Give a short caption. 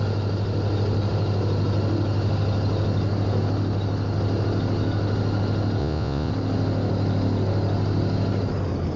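Airboat engine running steadily at speed.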